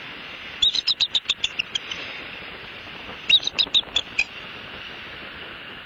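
Bald eagle giving its high chittering call: two quick runs of sharp piping notes, the first about half a second in, the second about three seconds in, over a faint steady hiss.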